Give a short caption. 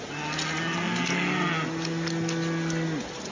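Cattle mooing.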